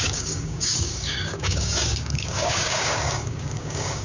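Textbook pages being turned and handled: soft paper rustles in a few short bursts, the loudest at the start and a longer rustle about three seconds in.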